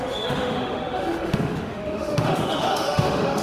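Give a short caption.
Basketball game noise in an echoing gym.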